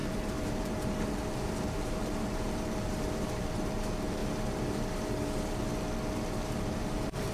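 1975 John Deere combine running while harvesting corn: a steady engine and machinery drone with a constant whine. One of the whine tones drops out after a brief dip about six and a half seconds in.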